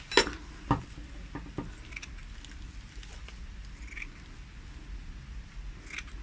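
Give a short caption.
Scissors cutting a sheet of polyester batting, a few sharp snips and clicks scattered with quiet between them.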